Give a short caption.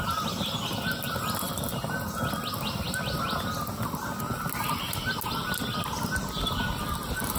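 Wild birds chirping and calling in a forest: many short, overlapping chirps over a faint background hush, with a few sharp clicks scattered through.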